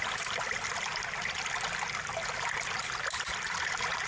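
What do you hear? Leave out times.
Scattered small clicks and taps of a screwdriver turning out the chassis screws of a Toshiba NB305 netbook, over a steady background hiss.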